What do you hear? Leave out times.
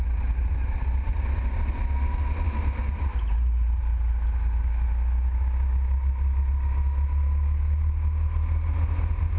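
Go-kart running flat out on a racing lap, heard from on board the kart: a heavy low rumble with a fainter whine that rises and falls as the kart speeds up and slows through the corners.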